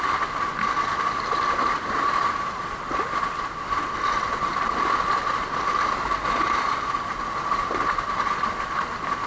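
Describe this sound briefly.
Kayak paddle strokes and river water rippling and gurgling around the hull, with small splashes and drips, over a steady whine.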